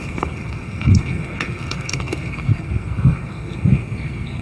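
Irregular sharp clicks and soft knocks from a bamboo box fish trap being shaken out over an aluminium pot as small live fish drop and flap inside it.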